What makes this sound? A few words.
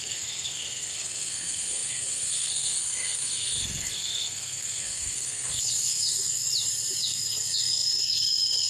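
insects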